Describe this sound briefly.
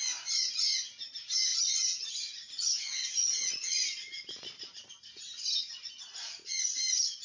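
Many birds chirping and twittering at once in a dense, high-pitched chorus.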